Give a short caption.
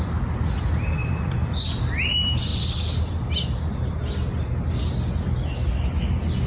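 Small songbirds calling around backyard feeders: many short, sharp chirps, some in quick runs, over a steady low background hum.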